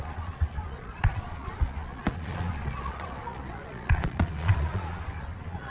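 Aerial firework shells bursting in a string of sharp bangs at irregular intervals, about ten in all, with a quick run of four about four seconds in. A crowd talks underneath.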